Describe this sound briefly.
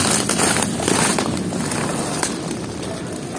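Leaves and twigs rustling and crackling close by, with scattered sharp clicks.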